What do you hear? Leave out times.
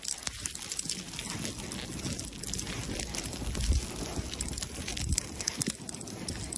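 Footsteps in deep fresh snow: boots crunching through it step after step, with many small irregular crackles.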